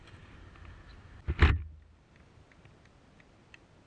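Low rumble of a motorcycle ride, engine and wind, broken about one and a half seconds in by one sudden loud thump. After the thump it drops to a quieter background with faint scattered ticks.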